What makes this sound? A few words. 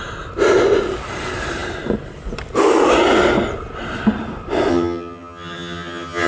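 breathing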